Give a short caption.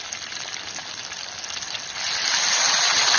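Whole stuffed duck frying in a granite-coated pan, its juices and fat sizzling with a steady hiss and a few sharp clicks, while a wooden spoon stirs and bastes.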